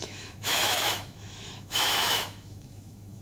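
A person blowing out three short, breathy puffs of air, a little over a second apart.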